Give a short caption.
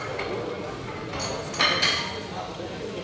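Loaders changing weight plates on a bench press barbell.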